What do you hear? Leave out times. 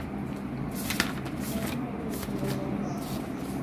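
A few brief rustles and clicks of something being handled, over a steady low hum.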